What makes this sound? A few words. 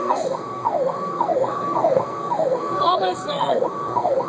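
siren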